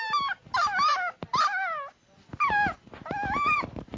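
Injured puppy crying out in pain: about six high-pitched whimpering cries, several falling in pitch, the last one the longest. She has a skull and nasal fracture and is badly chilled.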